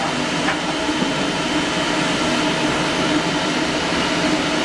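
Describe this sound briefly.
A steady machine drone from a running motor, carrying several held tones.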